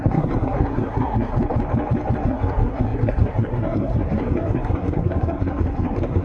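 Small boat engine running steadily at a constant speed, with a fast, even low throb and no change in pace.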